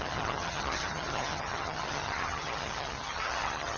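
Hurricane-force wind and driving rain: a steady, loud rushing noise with no letup.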